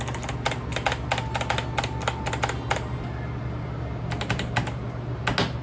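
Computer keyboard keys tapped quickly and repeatedly while the PC boots, the usual way of getting into the BIOS setup. There are two runs of clicks: one of about three seconds, then a pause, then a shorter one.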